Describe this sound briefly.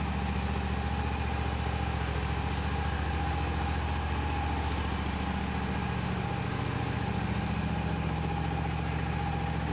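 Tractor engine running steadily just after starting.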